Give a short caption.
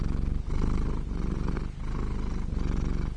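Blue British Shorthair cat purring steadily and loudly while being stroked on the chin and head.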